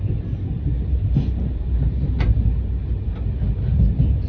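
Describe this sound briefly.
A night Intercités train running through an underground station, heard from inside the carriage: a steady low rumble broken by a few sharp clicks.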